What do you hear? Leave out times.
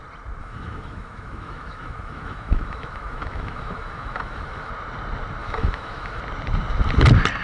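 Kayak moving through choppy river water: a steady rush and wash of water around the hull and paddle, with wind on the microphone. A few sharp thumps cut through it.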